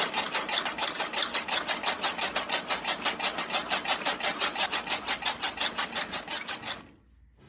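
Small DC electric motor driving a miniature chaff cutter through rubber-band belts, running with a rapid, even, rhythmic clatter that fades and stops about six and a half seconds in.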